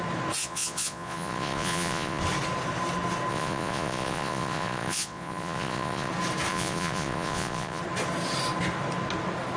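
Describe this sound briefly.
Engine parts being handled at a workbench.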